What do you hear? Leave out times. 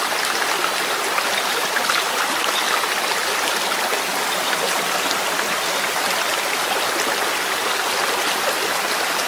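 Steady, even rush of running water like a flowing stream, laid as a masking layer over sped-up subliminal audio.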